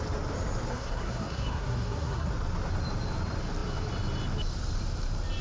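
Steady rumble of jammed city traffic on a wet road: car engines idling and creeping along, with tyre hiss on wet tarmac.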